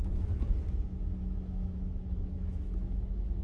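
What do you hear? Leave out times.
Scania K310UD double-decker bus running, with a steady engine and road rumble.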